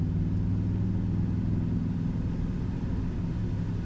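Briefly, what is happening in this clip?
Chevy Silverado 1500 pickup's engine heard from inside the cab as the truck pulls away.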